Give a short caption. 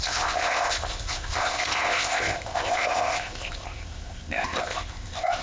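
Shallow muddy water splashing and sloshing in irregular bursts, as a barefoot person wades through a flooded rice-field ditch and scoops and grabs into the water with his hands.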